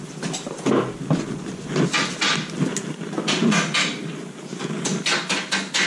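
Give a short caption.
Clattering and knocking of objects being handled and shifted about, with short bursts of rustling and scraping.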